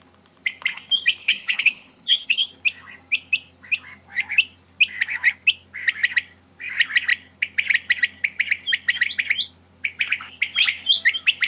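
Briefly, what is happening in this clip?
Many caged quails calling together: dense, overlapping chirps and twitters coming in quick clusters, with a couple of short pauses.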